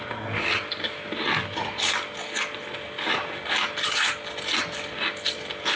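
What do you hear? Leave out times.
Freezer frost crunched between teeth: a stream of sharp, crisp crunches.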